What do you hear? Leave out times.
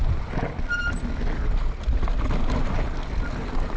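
Mountain bike riding down a loose, rocky trail: tyres crunching over stones and the bike rattling.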